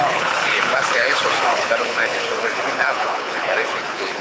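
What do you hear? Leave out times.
Voices talking over street traffic.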